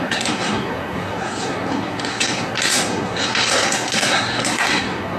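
Small objects being handled on a desk: a scatter of light clicks and scrapes, the sharpest about two and a half and four and a half seconds in.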